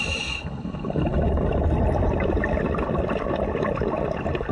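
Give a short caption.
Scuba diver breathing through a demand regulator underwater. Each breath is a short hiss of inhaled air.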